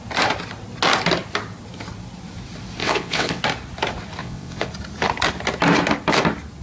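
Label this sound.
plastic toy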